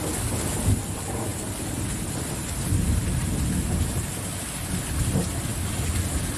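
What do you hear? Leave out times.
Thunderstorm: steady rain falling, with low thunder rumbling on and off.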